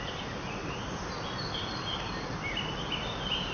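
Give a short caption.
Garden birdsong: small birds chirping in short high phrases.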